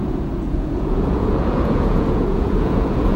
wind draft loop 1
An indoor recording of a strong wind/draft blowing through the window/door gaps, edited to loop seamlessly.
air, airflow, ambience, blow, current, door, draft, gap, gust, home, house, household, loop, nature, storm, strong, weather, wind, window